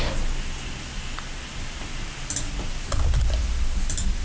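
A few scattered, faint clicks of computer keys being pressed, over a steady low hum.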